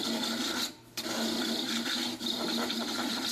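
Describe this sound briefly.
Electric coconut grater's motor running with a steady hum and whir.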